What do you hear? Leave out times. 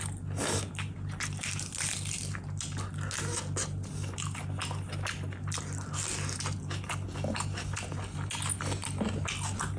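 Close-miked eating of mutton curry with rice by hand: wet chewing, lip smacks and mouth clicks throughout.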